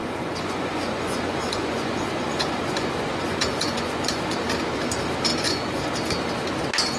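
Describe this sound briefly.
A hand screwdriver turning out the steel cylinder-head screws of a DLE 55 gas engine: scattered light metallic ticks as the screws turn.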